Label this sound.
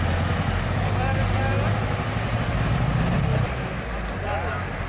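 truck engine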